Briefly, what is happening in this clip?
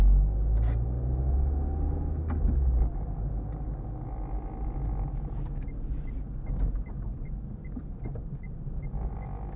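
Low rumble of a car's engine and road noise heard from inside the cabin while driving, swelling louder in two long stretches.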